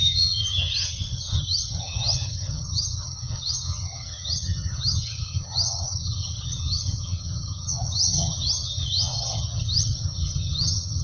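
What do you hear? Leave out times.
Woodland ambience.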